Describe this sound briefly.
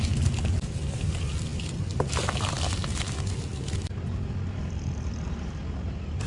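Dry, dusty mud chunks crumbled by hand into a plastic bowl, crackling and crunching as the powder and pieces pour and sift down.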